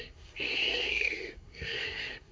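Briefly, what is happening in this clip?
Long-haired cat purring while a hand strokes it.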